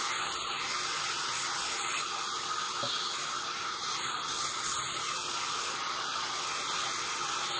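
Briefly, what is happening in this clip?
Sawmill band saw running and ripping through a small log lengthwise: a steady whining hiss of blade and motor that barely changes.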